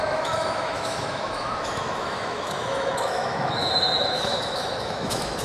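Basketball dribbled on a hardwood gym floor, the bounces echoing in the hall amid steady court noise, with a brief high squeak about three and a half seconds in.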